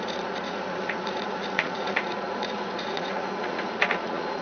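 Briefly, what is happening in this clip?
SNCF B 81500 (AGC) regional train running steadily, heard from inside: an even hum of motors and wheels on rail, with scattered sharp clicks and rattles.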